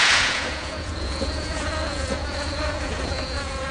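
A short loud whoosh that fades away over about a second, then a steady buzz of insects with a thin high whine held over it through the middle.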